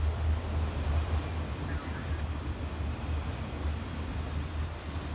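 Autorack freight cars of a manifest train rolling past at trackside: a steady rumble of steel wheels on the rails, heaviest in the low end.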